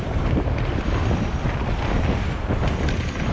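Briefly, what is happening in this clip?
Wind buffeting the microphone over the rush and slap of choppy water along the hull of a gaff-rigged sailing boat beating upwind. The noise is steady and loud, rising and falling with the gusts.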